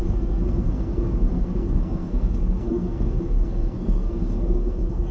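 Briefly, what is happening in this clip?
Steady low rumble of road and engine noise inside a car driving along a highway.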